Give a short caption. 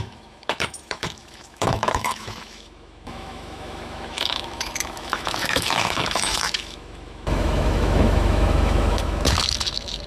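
Brittle objects cracking and crunching under a car tyre: a string of sharp snaps and crackles.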